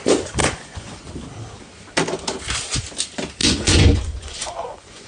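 Handling noise from a phone camera being carried and moved about: a run of sharp knocks and bumps with rustling between them, the loudest thump about three and a half seconds in.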